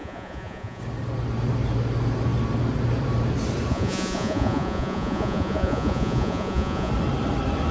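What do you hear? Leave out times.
Subway train running alongside a station platform.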